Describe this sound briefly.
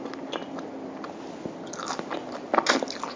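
Close-miked biting and chewing of crispy fried food, mainly french fries dipped in cream sauce.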